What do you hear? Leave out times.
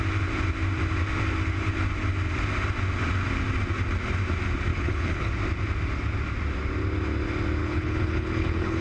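Honda RC51's 1000 cc V-twin engine at track speed, heard under heavy wind rush on the onboard microphone. The engine note climbs and drops a few times as the bike accelerates and rolls off through the corners.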